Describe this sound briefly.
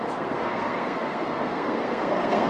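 New York City Subway train pulling into an underground station: a steady rumble of wheels on rail with many short clicks as the cars pass.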